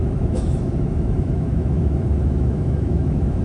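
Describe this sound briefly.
Bus driving along a highway, heard from inside the passenger cabin: a steady low rumble of engine and road noise.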